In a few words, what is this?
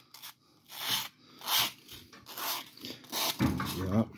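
emery board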